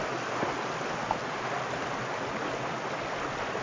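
Shallow creek water rushing steadily over rocks and riffles, with two small clicks in the first second and a half.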